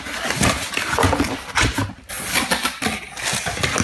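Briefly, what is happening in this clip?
Cardboard shipping box being opened by hand: flaps and lid knocked and scraped, and packing paper rustled and crinkled, with many sharp clicks.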